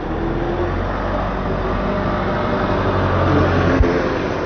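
A motor vehicle's engine passing close by: a low, steady hum that builds up over the first three or so seconds and then eases off. About four seconds in there is a single short, low thump.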